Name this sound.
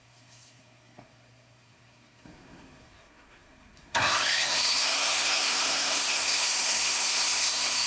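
power tool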